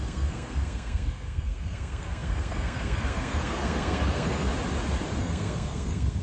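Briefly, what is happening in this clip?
Outdoor city street ambience with a steady low wind rumble on the microphone.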